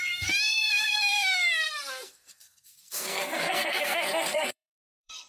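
Domestic cats yowling: about half a second in, a loud drawn-out meow that falls steadily in pitch over about two seconds, then a harsher, noisier cry of about a second and a half that cuts off suddenly. Near the end another shorter yowl falls in pitch.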